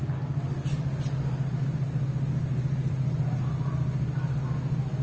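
Steady low hum, with two faint clicks about a second in.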